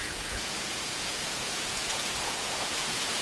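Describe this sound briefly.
Wind rushing through the trees and over the microphone: a steady noisy hiss that slowly swells.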